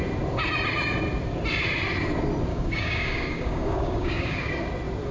Birds, thunder and bells The Hague. - Seagull Chatter
This seagull had a nest on the roof next door and it was making these sounds all day for a week.
Binaural recording.
The Hague, Netherlands